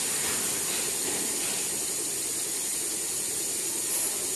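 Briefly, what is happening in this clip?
Big toilet roll paper machine.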